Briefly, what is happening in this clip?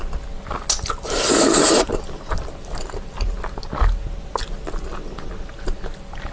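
Close-miked eating of spicy bibim noodles.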